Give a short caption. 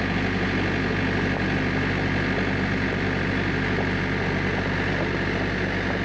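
Compact tractor's diesel engine running.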